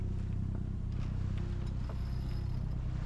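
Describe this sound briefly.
A sailboat's inboard diesel engine runs steadily while motoring, a loud, even low drone.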